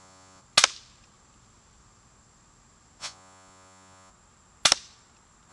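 Crosman Marksman air pistol firing darts: two sharp shots about four seconds apart, each a quick double crack, with a fainter click between them.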